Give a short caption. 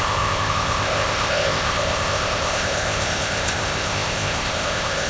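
Walker riding mower's engine running steadily while its high-dump grass catcher is lifted.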